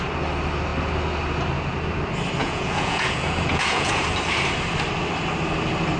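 Caterpillar excavator's diesel engine running steadily while its demolition attachment tears into a wrecked building, with sharp cracks and crashes of breaking debris, several in quick succession about three to four seconds in and another near the end.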